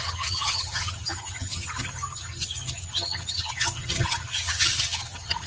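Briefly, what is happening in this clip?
Water trickling from a small waterfall, with many scattered small clicks and rustles over a steady low hum.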